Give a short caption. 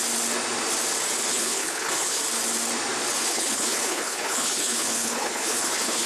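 UV flatbed inkjet printer running steadily.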